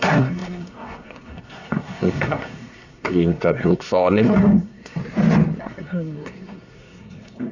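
Mostly a person speaking, with a few light clicks and knocks in the pauses.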